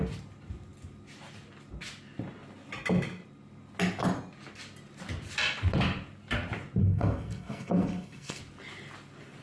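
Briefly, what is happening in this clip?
Wooden rolling pin knocking and rolling against a wooden pastry board as dough is pressed and rolled out.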